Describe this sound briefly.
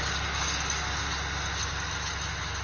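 TK-80 tractor engine running steadily as it pulls a cultivator through the soil.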